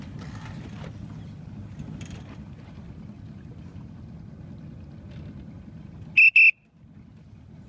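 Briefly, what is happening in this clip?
Motorboat's outboard engine running steadily under way, with wind and water noise.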